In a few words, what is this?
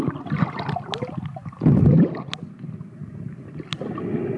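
water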